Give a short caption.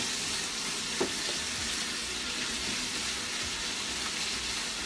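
Lion's mane mushrooms, day lily buds and wood ear sizzling steadily in a pan in a soy, mirin and sugar sauce that is being reduced, stirred with a wooden spatula that gives a few light scrapes.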